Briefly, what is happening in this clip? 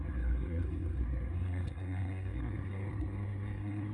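Škoda Felicia rally car's engine, heard from inside the cabin and driven hard along a stage: a loud, continuous engine note that climbs and falls repeatedly as the driver accelerates, shifts and lifts, over a heavy steady rumble of road and cabin noise.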